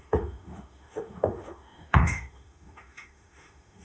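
A horse's hooves stepping on the barn aisle floor: a few separate, uneven thuds, the loudest about halfway through.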